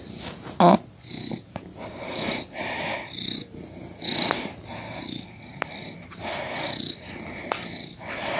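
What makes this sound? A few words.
cat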